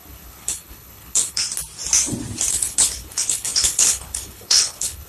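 Hot oil crackling in a steel kadhai as besan-battered potato vadas deep-fry, with scattered sharp pops at irregular intervals.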